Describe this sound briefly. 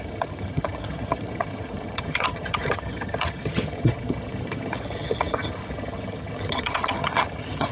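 Siamese kittens nursing and shuffling against their mother cat.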